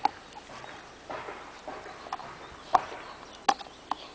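Squeaky dog toy giving a handful of short, sharp squeaks, spread out, as a Kerry Blue Terrier chews it while rolling on the grass, with some soft rustling in between.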